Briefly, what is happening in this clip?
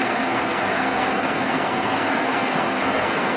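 Vertical milling machine taking a steady cut in a steel block with an end mill, the spindle running under load with a constant hum.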